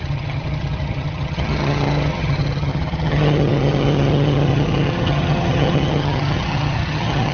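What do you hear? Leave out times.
Motorcycle engine running at low road speed, heard from the rider's seat. Its note rises and falls a few times with the throttle.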